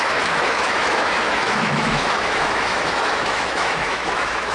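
Audience applauding, a dense patter of many hands clapping that tapers off toward the end.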